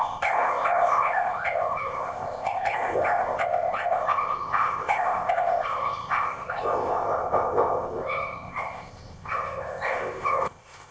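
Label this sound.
dogs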